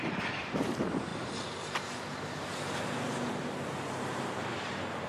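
Traffic noise with a motor vehicle's engine running, a steady low hum through the middle, and a single sharp click about one and a half seconds in.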